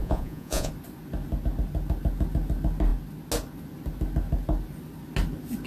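Small wooden-handled rubber stamp being tapped onto paper to dab ink into a stamped image: a few sharp, irregularly spaced taps with fainter ticks between them.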